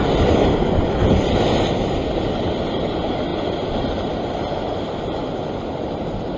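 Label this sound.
ocean waves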